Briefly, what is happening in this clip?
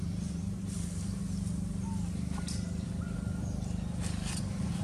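A steady low drone like a running engine, with a few faint clicks and high chirps over it.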